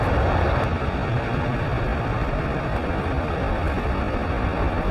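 Rhine Falls waterfall roaring as a loud, steady rush of water, heavy in the low end.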